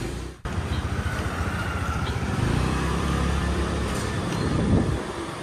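Street traffic: a motor vehicle's engine running, its pitch rising and getting louder about four and a half seconds in, then dropping away.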